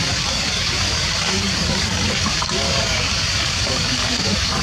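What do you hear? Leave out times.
Steady outdoor hiss of background noise.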